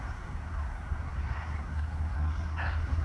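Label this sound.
wind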